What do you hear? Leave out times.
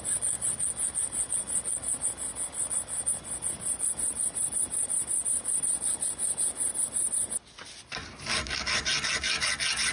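Hand file rasping back and forth across the rusty steel head of a claw hammer held in a bench vise, in quick even strokes.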